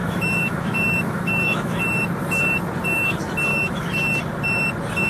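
A vehicle's in-cabin warning beeper starts about half a second in and sounds high, even beeps about twice a second. Under it runs the steady hum of the engine and tyres heard from inside the moving vehicle.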